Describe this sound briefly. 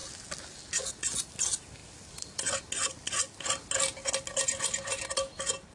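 A utensil scraping scrambled egg stuck to the bottom of a hot steel frying pan onto a plate, in many quick repeated strokes with the pan ringing faintly.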